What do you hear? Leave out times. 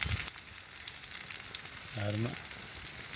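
Masala-coated egg kulfi pieces sizzling and crackling in oil on a hot iron tawa, with a few knocks of a metal spatula against the pan.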